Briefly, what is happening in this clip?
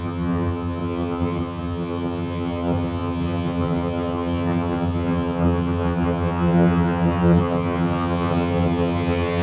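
Road traffic heard from a moving bicycle: wind rushing on the microphone under the engines of passing motor vehicles.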